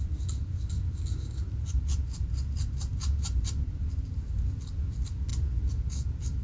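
Fine-tooth plastic comb scratching across a dry, flaky scalp in short rasping strokes, lifting dandruff flakes; the strokes come fastest, about four a second, in the middle. A low steady rumble runs underneath.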